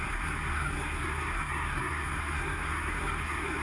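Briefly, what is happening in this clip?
Steady drone of a small light aircraft's piston engine and propeller, heard from inside the cockpit in flight.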